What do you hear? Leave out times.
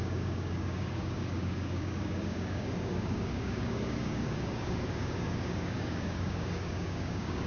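Steady engine-room machinery drone with a constant low hum, heard from inside a stopped ship's main engine crankcase.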